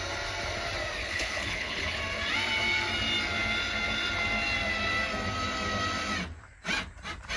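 Hand-held power drill running steadily, its motor pitch dipping about one and a half seconds in and then rising again as the bit takes and frees, before it stops near the end.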